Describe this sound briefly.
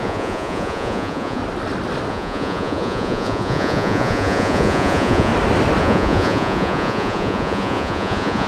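Sea waves washing and breaking over the rocks close below, with wind buffeting the microphone.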